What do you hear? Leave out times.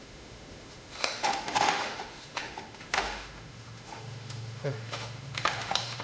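Cooked freshwater mussels in their shells clattering as they are scraped and tipped out of a metal wok with a wooden spatula onto a serving tray. Irregular clinks and knocks of shell against the metal wok.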